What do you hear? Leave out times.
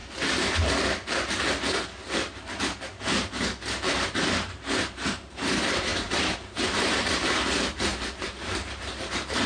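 A person exercising barefoot on an inflatable rubber balance disc.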